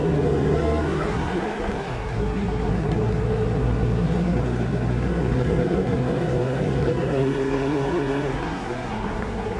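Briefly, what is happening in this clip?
A 1981 Citroën 2CV's small air-cooled flat-twin engine heard from inside the open-roofed cabin as the car accelerates through the gears, with wind noise.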